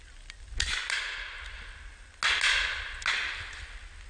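Five shotgun shots from the line of guns, the loudest about a second in, then a close pair and a single shot later on, each trailing off in an echo. Wind rumbles on the microphone throughout.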